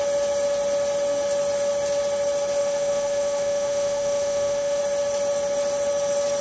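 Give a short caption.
CNC lathe cutting the threads on a steel drill-rig saver sub under coolant, with a steady whine held on one tone throughout. The machinist takes this nasty sound to be swarf in the steady-rest bearings.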